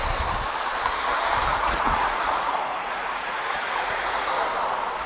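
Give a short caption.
Road and traffic noise heard from a handlebar camera on a moving road bike.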